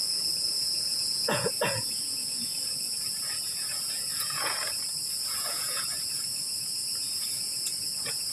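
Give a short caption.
Steady night chorus of crickets and other insects, a constant high-pitched trill. Over it come soft rustles of tent fabric being handled and a few sharp clicks.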